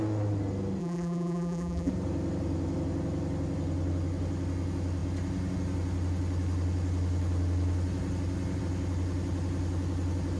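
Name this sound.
car engine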